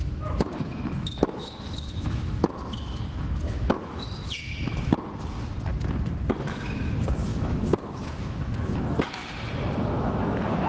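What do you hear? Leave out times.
Tennis rally on a hard court.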